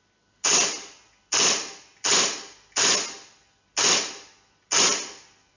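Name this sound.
gel blaster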